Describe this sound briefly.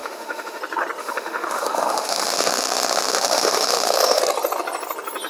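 Motorcycle engine idling in stop-and-go traffic with a rapid, even putter.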